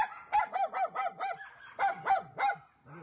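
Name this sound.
dog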